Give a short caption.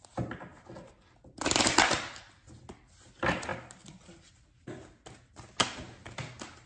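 Tarot cards being shuffled and handled: a string of rustling, riffling bursts.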